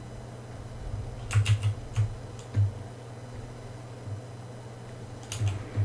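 Computer keyboard keys clicking: a quick run of about five keystrokes about one and a half seconds in, then two more near the end, over a faint low hum.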